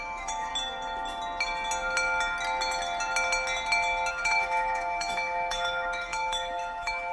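Wind chimes ringing: many light metal strikes a second whose clear tones ring on and overlap.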